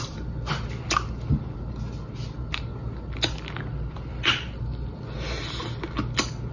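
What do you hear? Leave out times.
Close-up eating sounds from a seafood boil: irregular wet mouth and finger clicks and smacks as boiled shrimp are peeled and eaten.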